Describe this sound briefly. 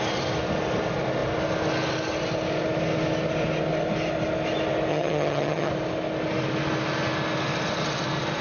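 Claas Jaguar 970 forage harvester's MAN V8 engine running steadily under load while chopping maize, with a tractor running alongside.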